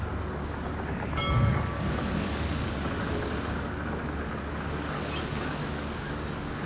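Steady wash of ocean surf and wind, swelling and easing every few seconds. About one and a half seconds in comes a brief high-pitched call.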